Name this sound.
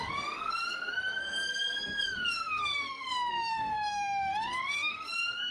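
police siren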